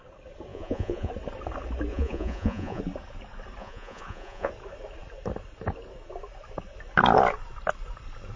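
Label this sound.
splash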